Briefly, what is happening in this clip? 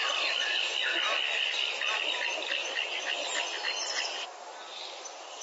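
Wild birds singing and chirping.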